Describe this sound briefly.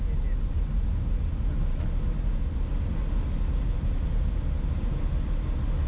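Steady low rumble of a car's engine and tyres heard from inside the cabin as it drives slowly.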